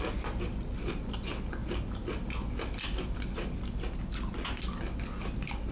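Close-miked eating sounds: soft, wet clicks and smacks of chewing and of fingers pulling apart a stacked triple bacon burger, with one sharper click about two and a half seconds in.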